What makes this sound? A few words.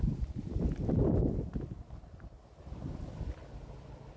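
wind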